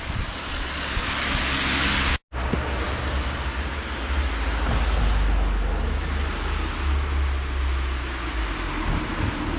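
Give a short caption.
Street traffic: cars passing one after another, each swelling and fading, over a steady low rumble.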